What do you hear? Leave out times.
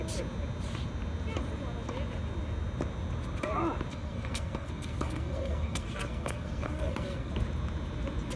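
Tennis balls struck by rackets and bouncing on a hard court during a doubles rally, sharp knocks scattered irregularly through. Players' voices call out now and then over a steady low hum.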